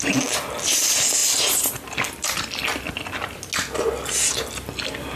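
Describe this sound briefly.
Close-miked mouth sounds of a person eating spicy Korean instant noodles: wet chewing and lip smacks.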